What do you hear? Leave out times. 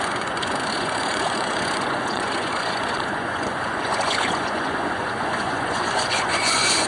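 Steady rush of river water flowing, with a few brief hissing swishes over it.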